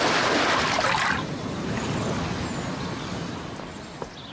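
Surf washing onto a sandy beach: a wave surges in over the first second and dies away to a quieter steady wash.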